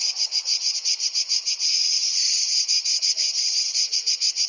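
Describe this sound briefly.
Chorus of summer insects chirring: a loud, high-pitched buzz in a rapid, even pulse.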